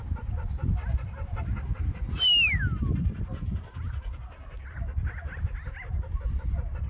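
A loud whistle that glides down in pitch about two and a half seconds in, a handler's command whistle to a working kelpie. Wind rumbles on the phone's microphone throughout.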